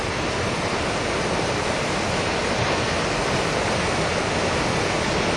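Steady rush of flowing stream water, an even noise with no splashes or breaks.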